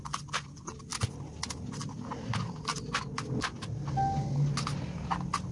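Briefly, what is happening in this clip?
Kitchen knife slicing chillies on a plastic cutting board.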